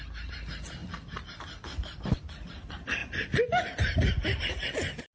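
Snickering laughter: a quick run of short laugh sounds that grows louder about halfway through and cuts out for a moment near the end.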